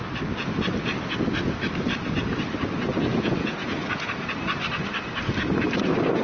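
A Soft Coated Wheaten Terrier panting faintly in quick, even breaths.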